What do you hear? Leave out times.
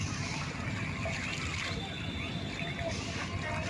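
Scattered bird chirps over a low outdoor background, with soft water sloshing from someone wading waist-deep.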